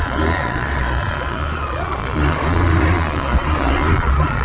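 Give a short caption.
Honda motorcycle engine running while riding, the engine note picking up and easing off several times.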